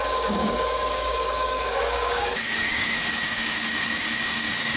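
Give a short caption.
Stand mixer motor running with its dough hook, beating eggs into a liquid dough base.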